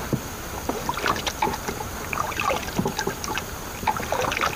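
Irregular small knocks, rubs and rustles of someone moving about and handling gear inside an inflatable boat.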